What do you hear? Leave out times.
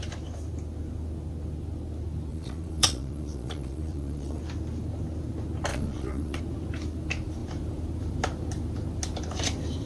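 Hand tools and small chainsaw parts clicking and knocking as the STIHL MS180C chainsaw's carburetor and covers are refitted with a screwdriver: scattered sharp clicks at irregular intervals.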